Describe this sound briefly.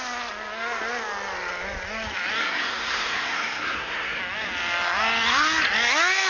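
Small nitro glow engine of a radio-controlled offroad buggy, revving up and down over and over as it is driven hard around the track.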